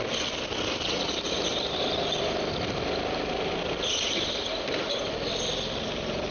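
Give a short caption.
Go-kart engines running at racing speed, their pitch rising and falling through the corners.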